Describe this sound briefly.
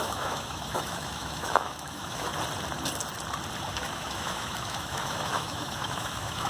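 Steady rush of flowing water.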